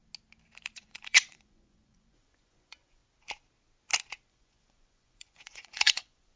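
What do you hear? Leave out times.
9mm cartridges being pressed one at a time into a Glock 43 pistol magazine.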